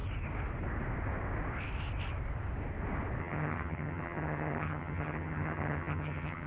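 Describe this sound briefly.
Strong wind buffeting the microphone during a kitesurfing run: a loud, steady rushing rumble with brief gusty swells.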